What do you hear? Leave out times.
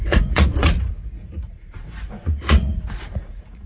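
Freshly installed B&M Pro Gate drag-style shifter worked by hand.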